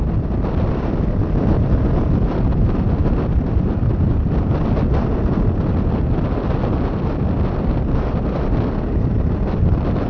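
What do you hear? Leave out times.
Wind buffeting the microphone of a camera on a moving motorcycle, a loud steady rush over a low rumble of engine and road noise.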